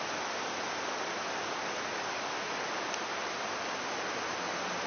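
Shallow river water rushing over a stony bed: a steady, even noise.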